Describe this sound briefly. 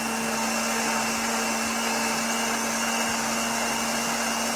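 Electric mixer grinder running steadily, blending a cold coffee mix of milk, chocolate ice cream and ice cubes in its jar.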